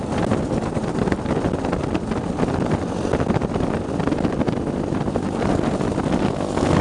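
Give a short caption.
Racing kart engine heard from onboard, running hard and continuously as the kart laps the track close behind another kart.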